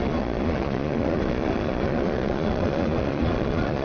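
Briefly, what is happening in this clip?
Steady hall din: a murmur of many voices mixed with the running of radio-controlled model trucks and tractors.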